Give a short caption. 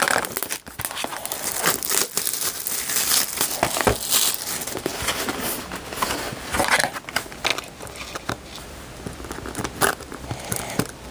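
Wrapping being torn and crinkled off a cardboard trading-card hobby box, and the box being handled and opened: a busy run of crackles, tears and small taps.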